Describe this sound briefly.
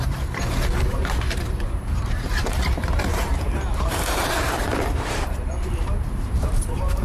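Ballfield ambience: distant voices over a steady low rumble.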